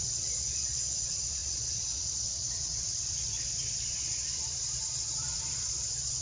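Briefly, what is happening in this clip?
Steady high-pitched drone of insects, unbroken, over a low steady rumble.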